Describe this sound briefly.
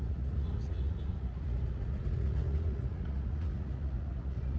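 Steady road-traffic noise: a continuous low rumble of cars passing on the road, with indistinct voices of people nearby.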